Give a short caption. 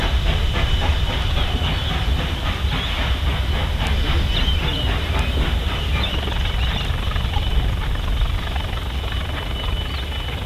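NSWGR 5917, a 59 class 2-8-2 steam locomotive, pulling its passenger train away, heard as a low rumble with a regular beat that fades as the train draws off into the distance.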